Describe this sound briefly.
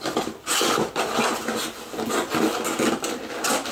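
Small cardboard shipping box being pulled open by hand: flaps scraping and rubbing against each other.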